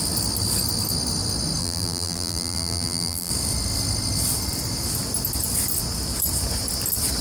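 Crickets chirping in a steady high-pitched chorus. From about halfway through, scattered light clicks and taps sound over it.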